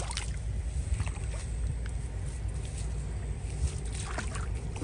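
A steady low rumble with faint scattered ticks and rustles over it.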